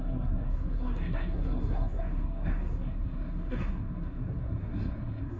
Tamsui Line (Taipei Metro), Taipei City - Tamsui Line
from Minquan West Road station to Shilin station, Sony PCM D50 + Soundman OKM II
Taipei City, Taiwan, 10 September 2013